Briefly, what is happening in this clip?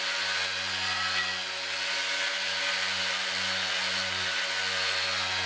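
Small corded handheld power tool with a sanding head, running steadily as it sands cured JB Weld epoxy filler on an aluminium motorcycle wheel.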